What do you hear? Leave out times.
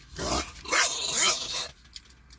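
Bulldog barking for food.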